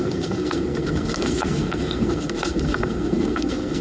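Zebra pen writing on a paper index card: faint, irregular scratches and light ticks of the pen tip on the card, over a low steady room hum.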